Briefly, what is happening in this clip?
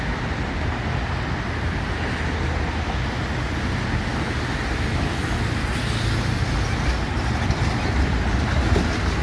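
Electric tram running past close by on its rails.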